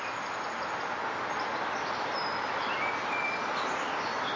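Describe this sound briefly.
Steady rushing background noise.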